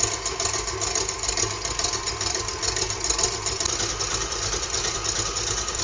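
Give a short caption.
KitchenAid Artisan stand mixer running steadily, its wire whisk whipping egg whites into meringue as sugar is poured in for macaron shells.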